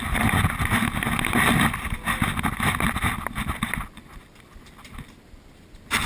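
Rubbing and knocking from a dog-worn GoPro Hero 2 in its housing as the dog moves about: a dense scraping rustle dotted with sharp clicks, dying away about three and a half seconds in, then one short burst of rubbing near the end.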